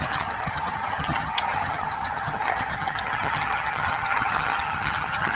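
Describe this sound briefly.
A ridden horse's hooves striking a gravel-sand arena surface in a quick, running series of hoofbeats.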